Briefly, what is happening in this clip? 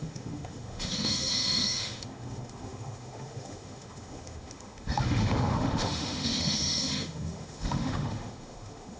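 Scuba regulator breathing heard underwater.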